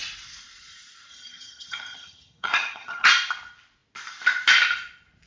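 Metal aircraft tow bar and wheel chocks being handled at the nose wheel on a concrete hangar floor: a scraping rattle, then two bursts of ringing metal clanking, about three and about four and a half seconds in.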